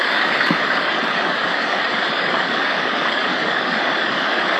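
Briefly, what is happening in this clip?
A shallow mountain creek running over rocks, a steady, even flowing-water sound.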